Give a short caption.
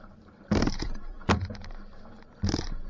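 Outrigger canoe (va'a) paddled at sprint pace: the paddle catches and pulls through the water.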